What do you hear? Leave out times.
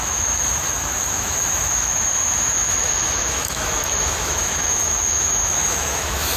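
Steady high-pitched insect chorus, crickets trilling without a break, over a low outdoor rumble.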